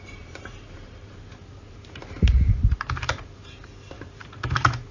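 Computer keyboard and mouse clicks: a dull thump with a quick cluster of key clicks about halfway in, a few more clicks after, and another short burst of clicks near the end, over faint room tone.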